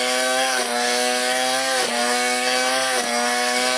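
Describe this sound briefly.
Chainsaw ripping lengthwise through a sengon (albizia) log.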